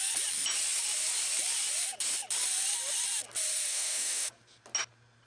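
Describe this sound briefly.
Compressed-air blow gun blasting air over a steel flat bar.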